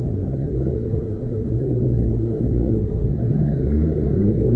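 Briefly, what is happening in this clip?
Motorcycle engines in a slow group ride heard up close from one of the bikes: engines running with repeated rises and falls in pitch as the riders open and close the throttle and change gear.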